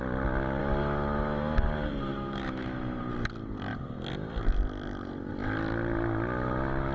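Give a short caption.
A racing pitbike's single-cylinder engine, heard from on board, revving up and dropping back again and again through gear changes and corners.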